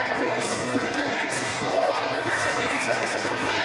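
Crowd of spectators in a swimming arena: many voices chattering and calling out at once, with a few sharp claps or knocks among them.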